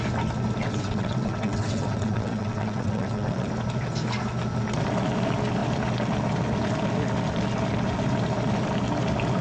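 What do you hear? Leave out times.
Pork and pig intestines simmering in coconut milk in a wok, bubbling and popping steadily as the broth cooks down, over a steady low hum.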